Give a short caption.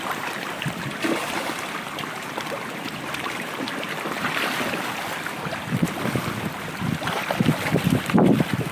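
Pond water lapping and sloshing at the edge.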